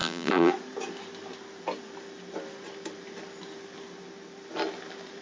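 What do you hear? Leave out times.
Malpua batter frying in hot oil in an iron kadai, a faint sizzle under a steady low hum, with sharp metal clicks of a ladle and slotted spatula knocking the pan.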